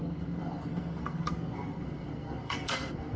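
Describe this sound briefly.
Metal parts clinking and knocking as they are handled and set down.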